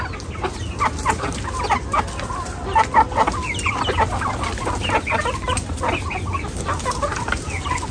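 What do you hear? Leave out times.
A flock of chickens clucking and calling in many short, overlapping notes.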